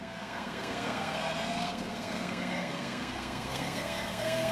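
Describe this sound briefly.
Vintage Morris car's engine running as the car drives through a shallow ford, the wheels swishing through the water.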